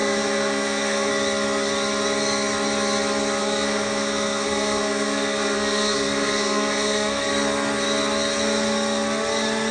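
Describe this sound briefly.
Double-wall corrugated board production line running.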